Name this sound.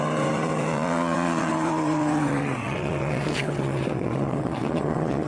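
dirt bike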